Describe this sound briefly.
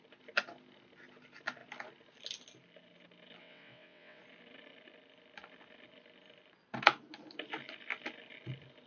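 Light handling sounds from work on a hand-stitched leather knife sheath on a cutting mat.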